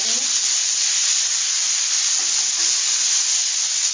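Chopped onion, tomato and green chillies sizzling steadily in hot oil in a non-stick frying pan. The sizzle cuts off abruptly near the end.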